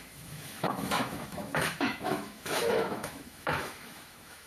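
A few sharp knocks and clatters of objects being handled, the loudest about a second in, near the middle and near the end, with quieter rustling between.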